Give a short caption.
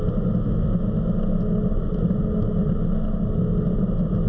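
Eliminator 31 XO Speedster powerboat running at around 60 mph: a loud, steady engine drone with the rush of the hull over the water.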